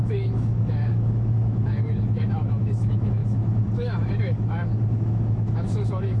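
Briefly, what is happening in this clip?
Steady low drone of a car's engine and road noise heard inside the cabin while cruising at constant speed, with a man's voice talking on and off over it.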